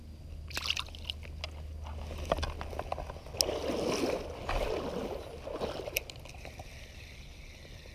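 Creek water sloshing and gurgling around a hand as a small brown trout is let go into the stream, with scattered light clicks and rustles from handling.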